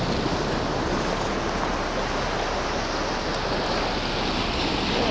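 Ocean surf washing steadily against a rock shoreline, with wind rumbling on the microphone.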